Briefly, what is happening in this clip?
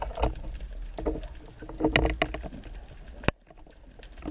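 Water sloshing and gurgling heard through an underwater camera on a speargun, over a low rumble, with irregular muffled knocks and thumps as the diver swims and handles the gun.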